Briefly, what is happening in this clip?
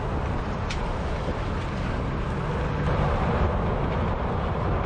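Steady tyre and road noise from under a moving 2003 Ford F-150.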